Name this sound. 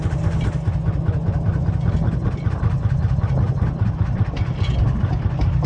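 tractor engine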